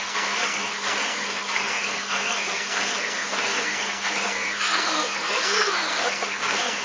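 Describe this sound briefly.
Numatic canister vacuum cleaner running with its Airo brush floor head pushed back and forth over a shaggy carpet: a steady motor hum under a swishing suction noise that changes as the head moves.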